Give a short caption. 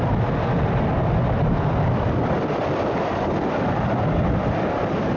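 CF-18 Hornet's twin General Electric F404 jet engines at full power with afterburners lit as it starts its takeoff roll.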